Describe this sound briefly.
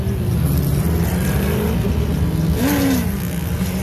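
Engines of off-road dune cars running, their pitch wavering as they rev.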